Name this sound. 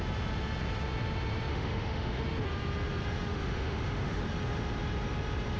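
vehicle engine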